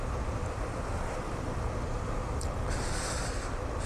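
Motorcycle riding along a road, heard from the rider's camera: a steady rumble of wind on the microphone over engine and road noise. There is a brief hiss about three seconds in.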